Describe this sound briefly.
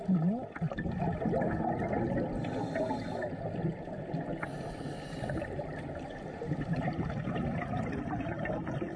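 Scuba diver breathing through a regulator underwater.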